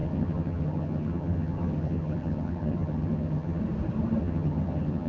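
Steady low rumble of a moving car heard from inside its cabin: engine hum and tyre noise on the road.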